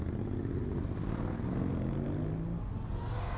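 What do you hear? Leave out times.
Motorcycles riding past one after another over a steady low rumble.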